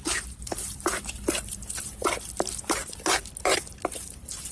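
Metal spatula scraping and tapping against a frying pan as it breaks up and spreads raw minced meat, in irregular strokes about two or three a second.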